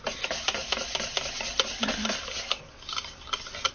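Wire whisk beating thin batter in a stainless steel bowl, its wires ticking and scraping against the metal in quick, uneven clicks. The batter is being whisked until small bubbles form.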